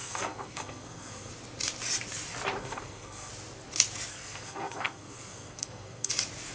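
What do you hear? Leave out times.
Comic book pages being turned and smoothed flat by hand.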